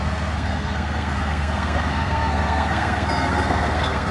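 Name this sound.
bulldozer engine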